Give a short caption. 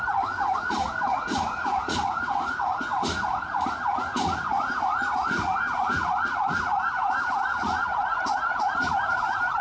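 Emergency vehicle sirens in a fast, repeating yelp.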